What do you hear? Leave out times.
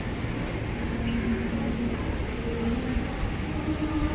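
Open-air ambience: a steady low rumble with faint, short, high chirps scattered through it and a few brief low hums.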